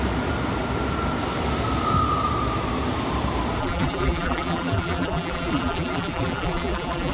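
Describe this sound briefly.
Bombardier R179 subway car running between stations, a steady rumble of wheels on rail and car noise.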